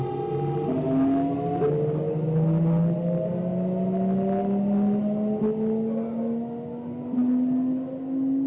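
Kintetsu 1026-series train's Hitachi GTO-VVVF inverter and traction motors accelerating: a loud whine in several tones that jumps to new pitches about a second in and then climbs steadily, stepping again about seven seconds in, with a few brief knocks.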